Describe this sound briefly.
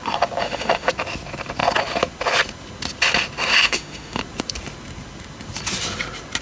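Small clear plastic cosmetic jar and its white plastic screw cap being handled: a run of irregular light clicks and plastic-on-plastic scrapes.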